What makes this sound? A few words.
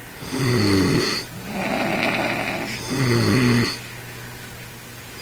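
snoring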